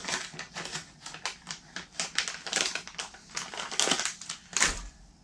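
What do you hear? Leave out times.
Plastic bags of soft-plastic fishing baits crinkling and rustling as they are handled.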